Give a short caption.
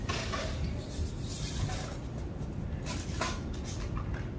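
Steady low rumble of city street traffic.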